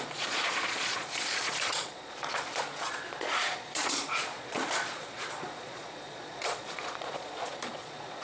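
Spiral notebooks handled on a table: scattered paper rustles and light knocks, the sharpest about two, four and seven seconds in.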